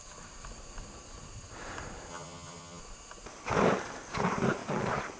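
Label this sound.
footsteps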